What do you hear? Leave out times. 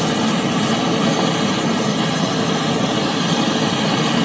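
Gas brazing torch flame hissing steadily while heating a copper pipe joint on a refrigerator compressor.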